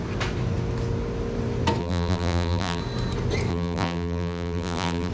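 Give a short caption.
Convenience-store checkout counter.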